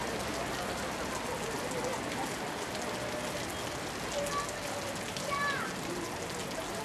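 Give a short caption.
Steady rain falling on a wet street, an even hiss throughout, with faint voices in the background.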